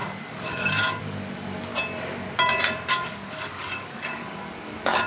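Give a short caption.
Metal spoon stirring and scooping cooked white rice in an aluminium pot, clinking and scraping against the pot's side and rim.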